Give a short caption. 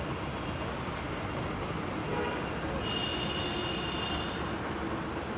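Busy road traffic running steadily.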